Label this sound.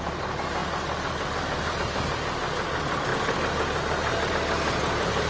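diesel truck engine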